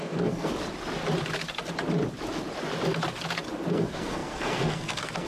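Double sculling boat under way: the sculls knock in their oarlocks and the blades splash through the water in a steady rhythm, just under one beat a second, over a constant low rumble.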